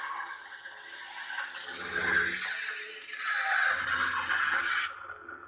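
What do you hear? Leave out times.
A lightsaber's CFX soundboard playing through its 28mm speaker.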